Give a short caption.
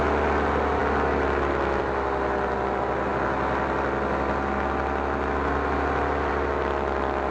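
Paramotor engine and propeller running steadily in flight, the engine's pitch drifting slowly up and down as the throttle changes.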